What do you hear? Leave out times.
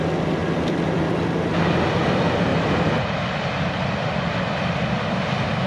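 Heavy farm machinery running steadily: combine and tractor engines working through the corn harvest.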